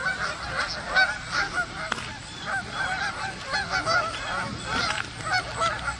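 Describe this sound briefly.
A large flock of Canada geese honking, many calls overlapping without a break.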